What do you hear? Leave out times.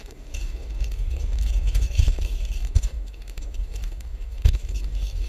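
Bicycle riding over a gravel and dirt path: wind rumble on the camera microphone with tyres crunching over the loose surface and the bike rattling, with two sharp knocks from bumps.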